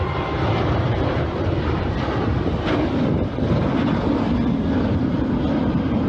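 Jet engines of a Boeing 737 at climb power just after takeoff, a steady rushing roar from the aircraft passing overhead, with a brief knock about two and a half seconds in.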